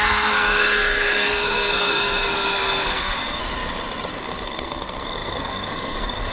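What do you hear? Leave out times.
Radio-controlled scale Bell 47G helicopter's smoking model engine and rotors running at flying power, the pitch rising and falling as it manoeuvres.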